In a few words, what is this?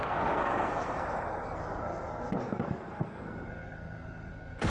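autocannon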